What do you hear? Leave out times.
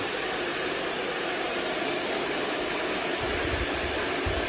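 Hand-held hair dryer running steadily as it blows hair dry.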